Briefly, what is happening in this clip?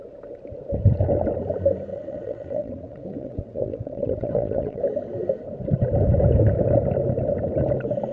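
Scuba diver breathing through a regulator underwater.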